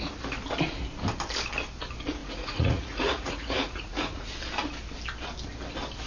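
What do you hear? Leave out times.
Close-miked chewing and biting of two people eating sausage, rice and cucumber: many short, wet crackles and clicks.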